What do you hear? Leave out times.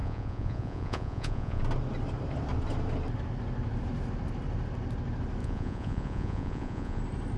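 Box truck on the move: a steady low engine and road rumble.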